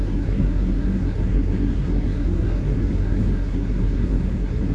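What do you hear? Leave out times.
Steady low rumble of street traffic and idling vehicles.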